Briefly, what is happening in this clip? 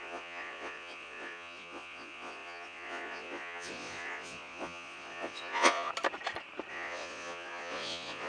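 Eating sounds: chewing and small clicks of metal chopsticks against the plate while eating sliced raw fish.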